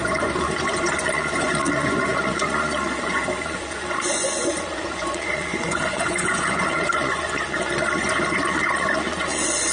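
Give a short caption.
Scuba breathing through a regulator underwater.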